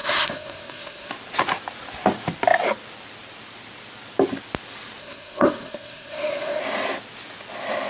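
Cardboard watch box being handled: scraping and rubbing as it slides out of its outer sleeve, several light knocks on the table, and one sharp knock about five and a half seconds in as it is set down. Near the end come soft repeated breaths close by.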